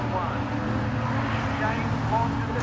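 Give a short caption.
A field of street stock race cars running laps on a dirt speedway oval, several engines revving and easing as the cars pass.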